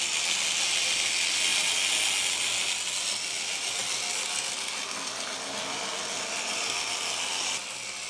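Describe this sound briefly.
N gauge model diesel locomotive and its wagons running along the track.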